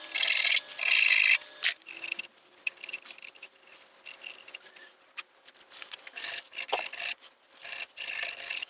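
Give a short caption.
A small hand file rasping back and forth on the cut edge of a hole in a thin aluminium intake pipe, shaping the opening for a MAF sensor boss.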